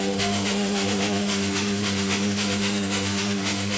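A man's voice holding one long, steady sung note at the end of a line of an Amazonian icaro, over a rattle shaken in a quick, even rhythm.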